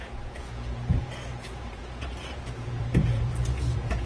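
Light clicks and taps from card pieces being handled on a work table, with two slightly louder knocks about a second in and about three seconds in, over a steady low hum.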